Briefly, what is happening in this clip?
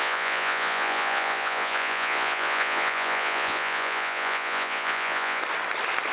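A large crowd applauding steadily, with a few voices faintly audible over the clapping.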